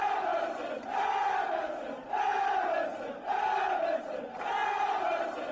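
Football crowd chanting in unison, a loud falling phrase repeated about five times, roughly once a second.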